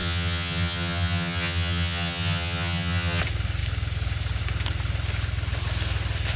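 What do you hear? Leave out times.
Tractor-mounted HTP pump sprayer at work: the tractor engine runs steadily, driving the pump, heard as a constant low drone.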